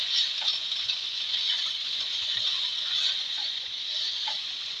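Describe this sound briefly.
Tomato slices, garlic and cumin seeds frying in oil in a pan, a steady high sizzle, with a spatula stirring and scraping against the pan in small clicks.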